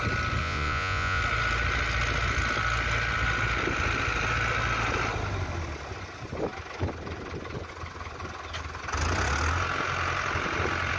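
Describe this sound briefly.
Farm tractor's diesel engine running under load as it pulls a disc harrow through a field.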